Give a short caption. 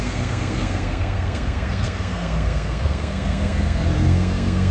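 City street traffic.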